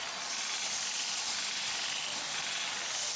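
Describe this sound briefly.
Pork and bell pepper skewers sizzling on a small charcoal grill.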